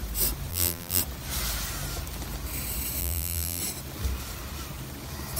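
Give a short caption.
Pencil scratching on paper in faint, short repeated strokes as a drawing is sketched.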